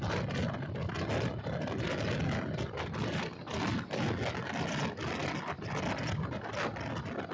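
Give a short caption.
Indian Railways passenger coach running along the track, heard from its open doorway: a steady rumble and rush of noise with irregular clacks of the wheels over rail joints.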